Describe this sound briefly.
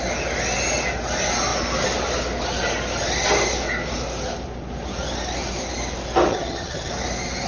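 Electric motors of two RC drift cars whining, the pitch rising and falling as the throttle is worked, with a few sharp knocks scattered through.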